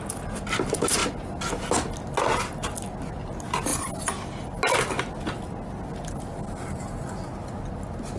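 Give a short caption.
Plastic fork clicking and scraping against takeaway food containers: several separate knocks and scrapes.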